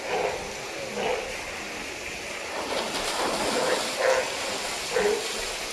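Water sloshing and running off a polar bear as it climbs out of its pool, with a faint murmur of distant voices.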